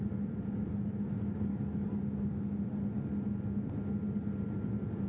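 Steady cabin noise inside a Boeing 787-8 Dreamliner in flight on its descent to land: an even rush of airflow with the engines' steady low hum and a fainter higher tone running through it.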